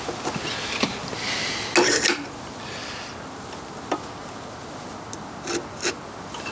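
Metal parts of a sharpening jig clicking and knocking as it is adjusted and the plane-iron holder is set onto it. The loudest are two sharp knocks in quick succession about two seconds in, with a few lighter ticks later.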